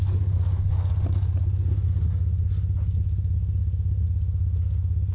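Steady low drone of a running engine, with the faint hiss of a hose spray wand jetting water onto a car.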